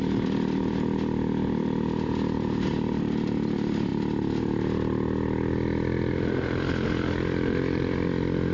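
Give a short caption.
Yerfdog 3206 buggy's 150cc GY6 engine running at a steady pace while the buggy drives along, its pitch holding nearly constant.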